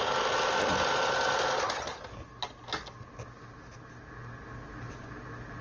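Toyota Grace 500 household sewing machine stitching rapidly for about two seconds, then stopping abruptly, as it sews a test seam after repair. A low steady hum and a few light clicks follow.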